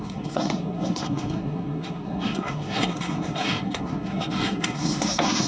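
Plastic hose connector handled at a washing machine's water inlet valve: rubbing and scraping against the metal back panel, with a sharp click under half a second in and another near the end, over a faint steady low hum.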